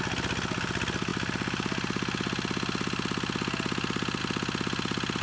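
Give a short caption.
Kubota two-wheel walking tractor's single-cylinder diesel engine running steadily with an even, rapid chug, under load as its steel cage wheels drive through paddy mud.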